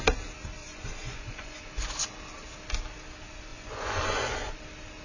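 A marker pen drawn along a wooden ruler across paper: one soft scratchy stroke lasting just under a second, a little past halfway through, after a few light knocks near the start as the drawing instruments are set down and moved.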